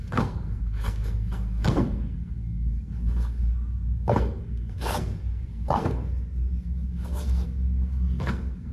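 Short sharp swishes and snaps of a taekwondo uniform, with steps on foam mats, as blocks and punches are thrown. About eight brief sounds come at uneven intervals.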